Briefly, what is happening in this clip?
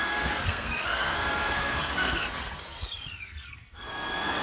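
Corded electric drill boring out the old wooden handle left in a Pulaski axe head's eye.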